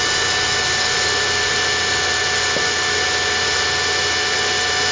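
Steady low electrical hum with a few faint steady higher tones over a hiss, and one faint tick about two and a half seconds in.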